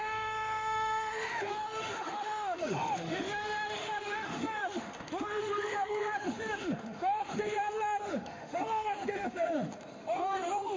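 A man's loud voice calling out in long drawn-out, chant-like phrases, each syllable held for about a second before gliding off, over a faint crowd murmur.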